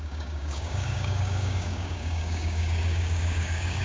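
VW Crafter camper van's turbodiesel engine pulling away at low speed, a steady low engine note growing gradually louder. Near the end a high turbo whistle begins to rise.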